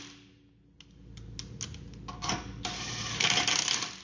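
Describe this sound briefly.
Electric drill boring into a seized wheel lug bolt on a car hub, running in several loud bursts with a steadier, quieter stretch of running in between.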